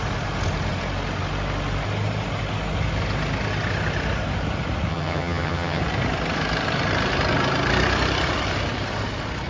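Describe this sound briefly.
Diesel engines of a backhoe loader and a New Holland farm tractor running steadily.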